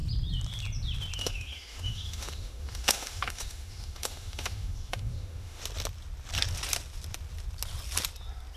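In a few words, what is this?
logs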